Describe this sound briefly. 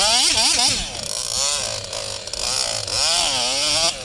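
A 2000 Kawasaki KX80's two-stroke engine being ridden off-road, its pitch sweeping up and down over and over as the throttle is opened and closed.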